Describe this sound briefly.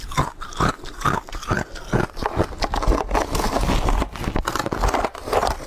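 A person biting and chewing white shaved ice: a dense, continuous run of rapid crunches.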